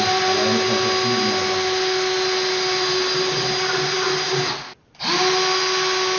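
Cordless drill running at a steady speed with a constant whine, held against the underside of a car's rear bumper. It runs for about five seconds, stops briefly, then starts again.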